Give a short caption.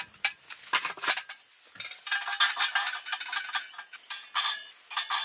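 Small tabletop charcoal grill being set down and its wire grill grate handled.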